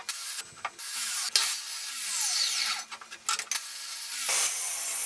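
Metabo sliding mitre saw cutting a strip of wood, switching on and off several times, with the falling whine of the blade coasting down after each cut. Near the end the saw runs steadily, then begins to wind down.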